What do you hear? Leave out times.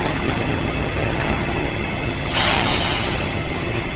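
New York City subway train running through the station.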